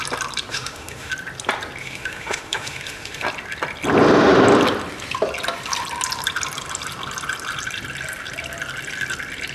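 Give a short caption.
Oil filter being unscrewed with a crab-type oil-filter wrench.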